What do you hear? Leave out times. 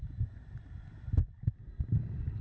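Underwater sound heard through a camera's waterproof housing: a muffled, fluctuating low rumble of moving water, broken by a few sharp clicks.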